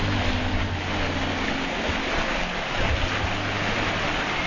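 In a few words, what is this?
fountain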